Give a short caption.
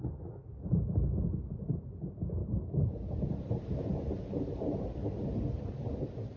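Thunderstorm in a tropical rainforest: thunder rumbling in rolling swells.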